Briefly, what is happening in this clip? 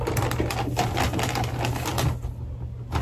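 Wrapping paper crinkling and crackling in quick irregular bursts as it is folded and pressed around a gift box.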